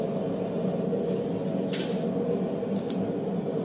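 Steady roar of the running forge as the steel heats, with a few light metal clinks about a second, two seconds and three seconds in.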